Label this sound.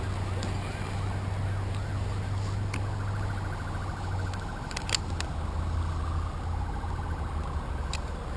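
siren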